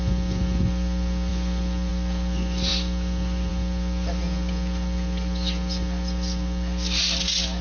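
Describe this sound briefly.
Steady electrical mains hum with a buzz of several evenly spaced tones, and a few faint brief rustling sounds.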